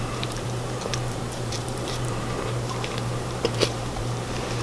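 A fork working through cooked chicken breast in broth in a stainless steel Instant Pot inner pot: faint, scattered clicks and light wet sounds, the sharpest click a little before the end.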